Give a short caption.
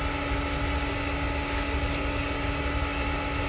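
A flat scraper clicking and scraping against a 3D printer's glass bed as a freshly printed part is pried loose. Scattered sharp clicks.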